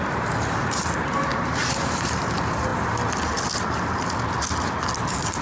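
Gloved hands rustling in loose, dry soil and handling small seedlings: a scatter of faint crackles and patters over a steady background hiss.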